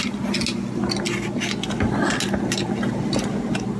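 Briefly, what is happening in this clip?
Light, irregular clicks and taps of plastic Lego pieces and minifigures being handled on a tabletop, over a faint steady hum.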